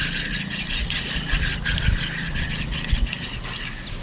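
Steady, fast-pulsing chirring of insects in the pondside vegetation, with low knocks and rubbing from a spinning rod and reel being handled close to the microphone.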